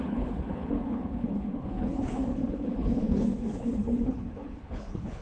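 Hong Kong double-decker electric tram running along its rails: a steady low rumble of wheels and running gear, with a few short clicks as it goes. It gets quieter near the end.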